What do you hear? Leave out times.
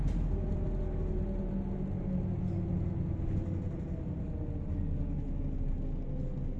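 Inside a MAZ-103T trolleybus under way: steady road and body rumble.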